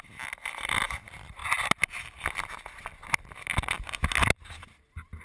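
Handling noise on a small action camera: fingers rubbing and gripping the housing right at the microphone, a loud scratchy scraping with many sharp knocks and clicks that cuts off suddenly about four and a half seconds in, then a few faint taps.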